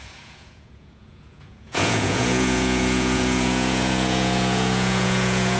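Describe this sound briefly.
Electric power drill run in bursts.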